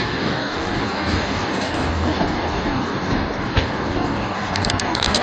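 Welsh Highland Railway narrow-gauge train running, heard from on board at the carriage window: a steady rumble of the coaches with scattered wheel clicks on the rails, and a quick run of sharp clicks about four and a half seconds in.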